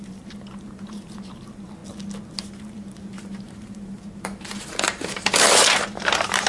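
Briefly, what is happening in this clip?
Close-miked biting and chewing of a crumbly white, blue-flecked piece. Faint mouth clicks come first.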